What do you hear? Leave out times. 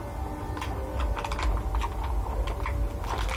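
Fingers picking through rice and side dishes in a clear plastic food box.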